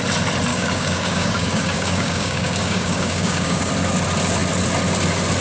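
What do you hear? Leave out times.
Kubota DC-95GM crawler combine harvester running steadily while cutting rice, its engine and machinery making a continuous drone.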